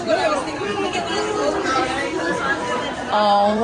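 Several voices chattering at a moderate level, then a woman exclaims a loud, drawn-out "oh" near the end.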